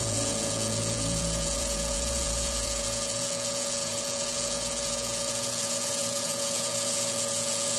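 TIG welding arc on 304 stainless steel pipe: a steady hiss with a constant thin buzz, holding unbroken while the joint is welded.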